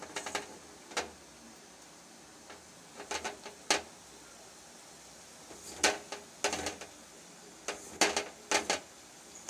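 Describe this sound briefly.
Khesari-lentil batter fritters deep-frying in a wok of hot oil.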